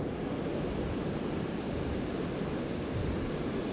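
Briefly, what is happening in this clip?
Ocean surf breaking and washing against a rocky shoreline, with wind buffeting the microphone.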